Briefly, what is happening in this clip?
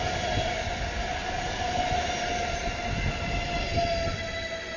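Passenger train hauled by an EP09 electric locomotive rolling along the track.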